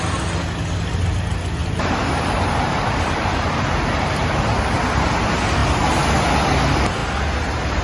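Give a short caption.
Road traffic on a busy city street.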